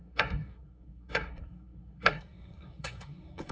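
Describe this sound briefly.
Kitchen cooking prep: irregular clinks and knocks of utensils against dishes and pots.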